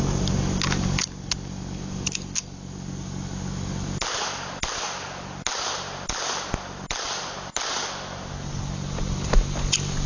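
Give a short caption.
Semi-automatic pistol firing about two dozen sharp shots in quick strings with short pauses between them, with a low steady hum underneath at times.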